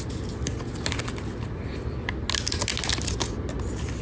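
Small foil wipe packets rustling and crinkling as they are handled and pushed into a small fabric zip pouch: scattered light clicks, then a quick run of sharp crackles a little past halfway.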